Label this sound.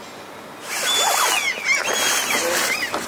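birds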